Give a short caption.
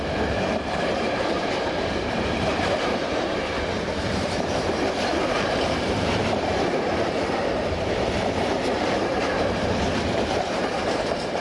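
Freight train of covered sliding-wall wagons rolling past close by, with a steady clickety-clack of wheels over the rail joints.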